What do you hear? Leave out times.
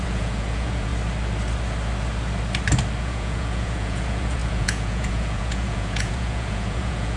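Light clicks and taps from a four-barrel carburetor's throttle linkage being handled, over a steady low hum.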